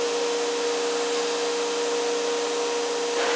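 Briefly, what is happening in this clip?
Talent CNC router running as it cuts a melamine sheet: a steady, unchanging whine from the spindle over an airy rush of suction.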